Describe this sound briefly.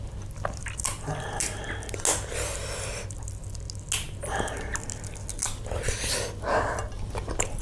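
A person chewing and biting into curried prawn, fish and rice eaten by hand, close to the microphone.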